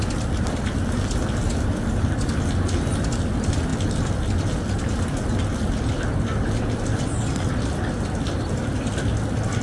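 Steady rain falling, with a constant hiss and the light tick of raindrops pattering on surfaces.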